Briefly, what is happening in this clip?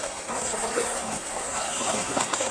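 Water splashing and sloshing as big fish, trapped by a seine net in the shallows, thrash at the surface of a pond: a dense run of irregular splashes.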